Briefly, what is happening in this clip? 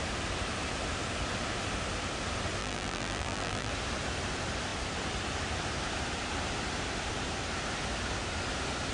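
Misol-Ha waterfall's falling water: a steady, even rush that does not change.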